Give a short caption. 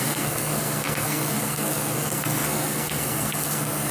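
Onion pakodas deep-frying in hot oil: a steady sizzle with many scattered crackles and pops.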